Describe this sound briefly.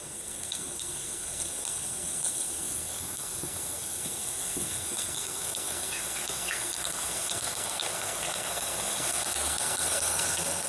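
Live-steam G scale model locomotive running, with a steady steam hiss and the wheels of the train clicking over the track.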